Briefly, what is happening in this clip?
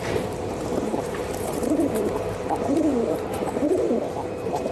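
Domestic pigeons cooing.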